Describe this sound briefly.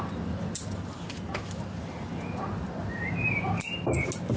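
Bonsai scissors snipping Chinese privet twigs.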